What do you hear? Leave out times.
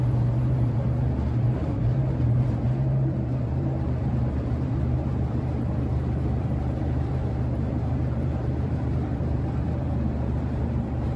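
Diesel engine of an M816 military wrecker running steadily while it works its crane boom.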